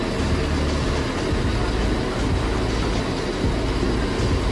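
Diesel engine of a large coach bus idling steadily, a continuous low rumble.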